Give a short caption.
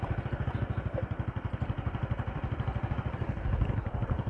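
Motorcycle engine running at a steady speed with an even, rapid putter.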